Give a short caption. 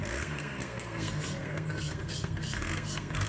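Kawasaki Victor 150's single-cylinder two-stroke engine on its stock exhaust, starting.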